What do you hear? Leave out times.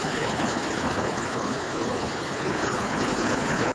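Floodwater rushing in a swollen river, a steady loud rush of water.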